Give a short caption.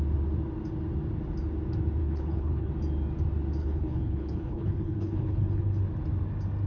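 Road noise inside a car cruising at highway speed.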